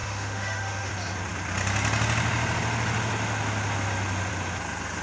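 Farm tractor's diesel engine running steadily with a low hum, getting a little louder for about three seconds in the middle.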